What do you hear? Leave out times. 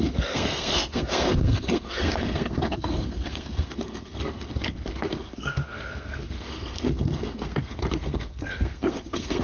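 Handling noise of a car boot's carpeted trim panel being refitted: rustling.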